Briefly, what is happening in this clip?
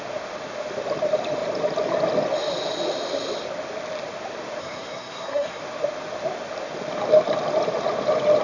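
A scuba diver breathing through a regulator underwater, heard from close by.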